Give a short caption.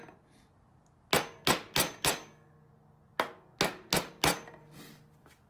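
Hammer tapping on the steel rocker arms of a 430 MEL engine's rocker shaft to work rust-seized rockers loose. Sharp, ringing metal strikes come in quick runs of two to eight, with short pauses between.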